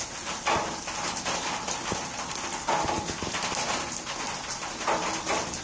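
Charcoal fire crackling under skewers of grilling meat, with irregular small pops and clicks over a steady hiss.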